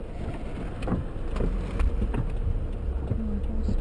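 Steady low rumble of a car driving on a wet road, heard from inside the cabin, with a few sharp clicks, the loudest about two seconds in.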